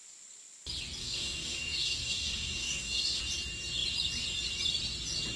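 Outdoor ambience that starts abruptly about half a second in: many birds chirping busily, with a steady thin high tone and a low rumble underneath.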